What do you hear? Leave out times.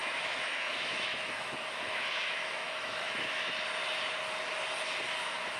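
Jet airliner engines running steadily at taxi power, a continuous whine and rush.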